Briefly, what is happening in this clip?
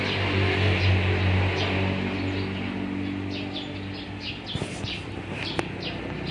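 Domestic cat meowing.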